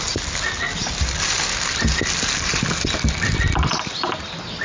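Hands in plastic gloves handling a cabbage-leaf wrap and dipping it into a bowl of sauce: a run of short clicks, taps and soft rustles, busiest in the middle of the stretch. Faint short bird chirps sound now and then in the background.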